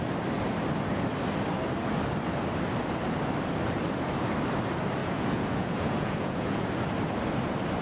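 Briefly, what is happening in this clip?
Steady, loud rush of a big whitewater rapid at high water, the river pouring over rock ledges.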